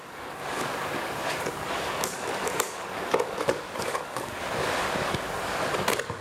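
A small cardboard toy box being opened by hand: the flap pulled and the packaging scraping, rustling and clicking in many small bursts.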